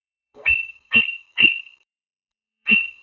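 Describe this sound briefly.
Caged parakeets calling.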